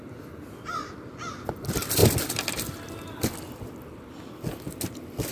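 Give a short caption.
A bird calling outdoors.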